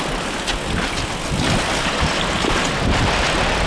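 Mountain bike rolling down a stone-pitched path, its tyres and frame knocking and rattling over the stones, with wind on the microphone.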